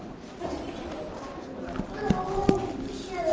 Szreniawa, National Museum of Farming, horse stall - feeding a horse
feeding a horse at its stall. a few snaps of its jaw and chewing are audible. kids excited about the presence of the animal as well as its behavior. as i was holding the recorder right in front of the horse muzzle they though i was interviewing the animal.